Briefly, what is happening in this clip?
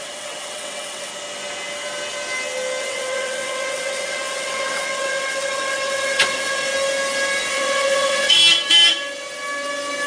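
EU07A electric locomotive pulling away under power. Its traction equipment whines in several steady tones that slowly rise in pitch and grow louder as it accelerates.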